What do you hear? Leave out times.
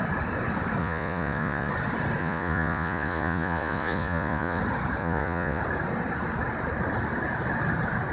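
Heavy diesel engines running with a steady low rumble: the mobile crane hoisting a cooling-tower section, with the trucks below.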